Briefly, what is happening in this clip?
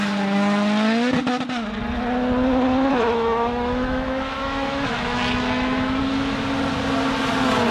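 M-Sport Ford Fiesta WRC rally car's turbocharged four-cylinder engine at full throttle. The revs climb and drop sharply at gear changes several times.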